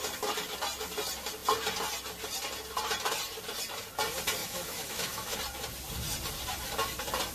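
Vegetables sizzling in a steel wok over a gas burner while a metal ladle stirs them, scraping and clinking against the pan at irregular strokes.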